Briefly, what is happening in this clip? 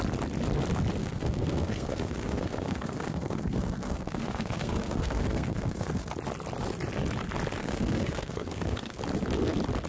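Hands rubbing and crinkling plastic wrap over a microphone's grille, right against the mic: a loud, continuous crackle full of fine clicks, with a deep rumble from the handling.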